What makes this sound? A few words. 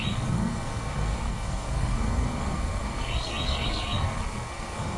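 bird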